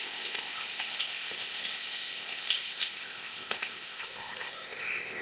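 Chopped onion and green chillies frying in hot oil in a non-stick pan: a steady sizzling hiss with scattered small crackles.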